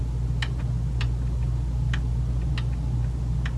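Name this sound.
sewing machine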